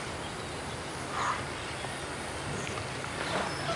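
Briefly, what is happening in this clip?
Asian elephants calling faintly: a few short falling squeaks and low grunts over a steady hiss.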